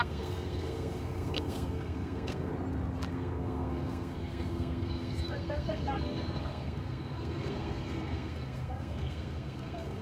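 A steady low rumble of distant engine noise, with faint voices about five and a half seconds in.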